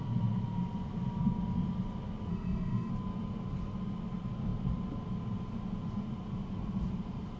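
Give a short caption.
Steady low rumble of a tram running on rails, heard from inside the car, with a faint steady whine.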